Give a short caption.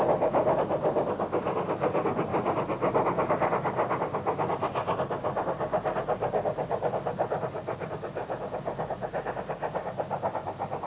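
An engine running with a fast, even beat that slowly fades away.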